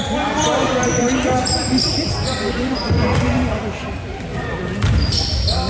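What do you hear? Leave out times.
Basketball game sounds in a gym: a ball thudding on the hardwood floor and sneakers squeaking, under a murmur of spectators.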